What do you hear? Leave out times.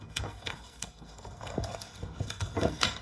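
Small items and packets being handled and packed into a bag: scattered light knocks, taps and rustles.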